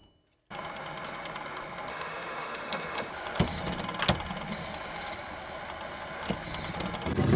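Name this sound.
band saw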